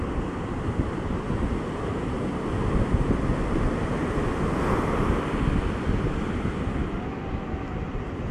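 Ocean surf breaking and washing up a sandy beach, with wind buffeting the microphone as a ragged low rumble. A wash surges in a little louder about halfway through.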